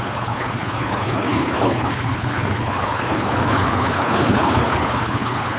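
Steady road traffic noise with a low, even hum.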